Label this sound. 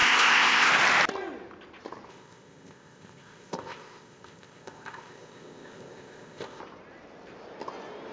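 tennis rally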